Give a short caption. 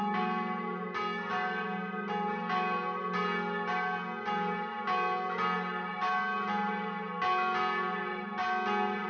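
Several church bells, cast by Cornille-Havard in 1919, ringing together in full swing.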